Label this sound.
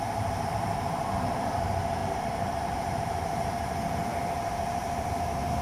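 hum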